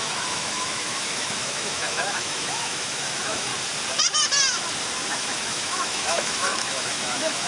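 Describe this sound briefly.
Steady rush of churning water along a river-rapids raft ride.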